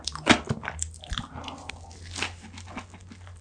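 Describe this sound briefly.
Close-miked chewing and crunching: a crisp cookie-topped waffle and ice cream cake are bitten and chewed, with many irregular crackles and wet mouth sounds.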